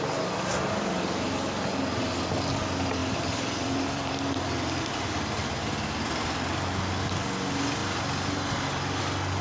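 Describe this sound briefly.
Steady low engine drone in the background, wavering slightly in pitch.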